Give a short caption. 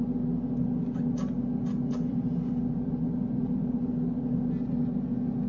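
A steady low hum at a constant level.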